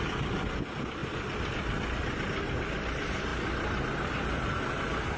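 Toyota Hilux pickup trucks driving slowly past one after another, their engines running steadily. A faint steady high whine joins about one and a half seconds in.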